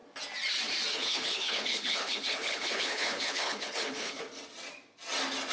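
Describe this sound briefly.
A length of flat steel bar scraped rapidly back and forth inside a steam boiler's shell, breaking loose stubborn scale, with a steady ringing tone beneath the strokes.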